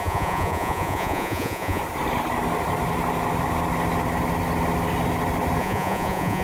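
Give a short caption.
Diesel engine running steadily, a constant drone with an even hum.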